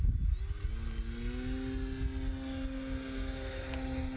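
Electric motor and propeller of an E-flite Ultimate 3D RC biplane droning in flight. The pitch rises about a second in and then holds steady, over a low wind rumble.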